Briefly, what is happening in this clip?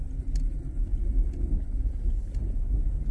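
Low, steady rumble of a car driving slowly over a gravel dirt track, heard from inside the cabin, with a faint engine hum and occasional small knocks.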